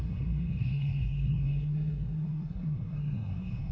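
Jeep's engine running at low revs, heard from inside the cab. Its pitch rises a little about half a second in and drops back near the end, as the Jeep creeps forward moving the car.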